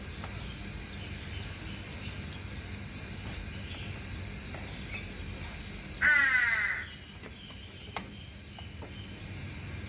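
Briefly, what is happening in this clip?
Great hornbill giving harsh, caw-like calls.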